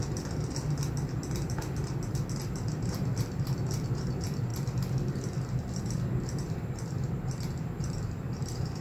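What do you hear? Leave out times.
Robotic swimming fish toys running in a plastic bowl of water, their small motors making a steady, fast buzzing rattle over a low hum.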